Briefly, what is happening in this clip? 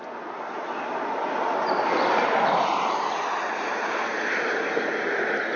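A vehicle passing on the highway.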